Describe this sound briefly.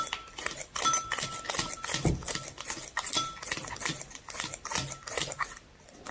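Kitchen scissors snipping thin plastic strips into tiny pieces.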